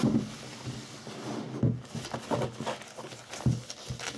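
Rustling and crinkling of a laptop's white protective wrapping as the wrapped laptop is slid out of its cardboard box and handled, with a few short knocks as it bumps the box and desk.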